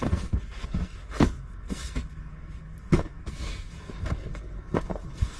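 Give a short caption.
Cardboard shipping boxes being handled and set down: an irregular series of knocks and thumps with footsteps.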